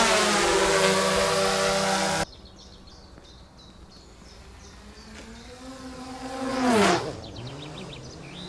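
Small drone propellers buzzing: a loud, steady motor hum with several stacked tones cuts off abruptly about two and a half seconds in. A quieter buzz then swells into a quick fly-by about six and a half seconds in, its pitch rising and then dropping sharply.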